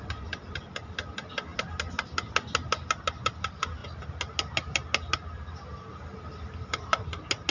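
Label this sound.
ticking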